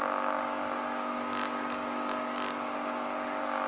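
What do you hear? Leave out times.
Homemade air raid siren, a spinning rotor chopper driven by a Rainbow air freshener system's 120-volt motor, winding up to a steady wail made of several stacked tones.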